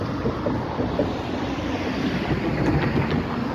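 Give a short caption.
Road traffic.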